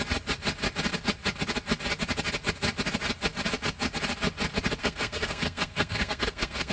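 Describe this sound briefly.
Two Deci Bull Blinky strobe fountains burning together: their pressed strobe pellets pop continuously in a dense, rapid, irregular crackle. The sound starts abruptly.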